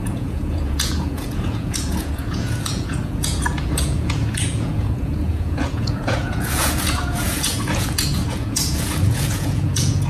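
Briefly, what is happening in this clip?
Monkeys chewing and biting into food: a continuing run of sharp crunching clicks, over a low steady hum.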